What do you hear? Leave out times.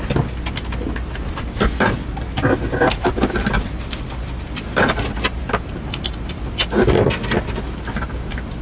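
Small metal screws, nuts and the metal chassis parts of a GMADE Sawback RC crawler kit clinking and clicking against hand drivers as they are fastened together: light, irregular clicks with a few sharper clacks scattered throughout.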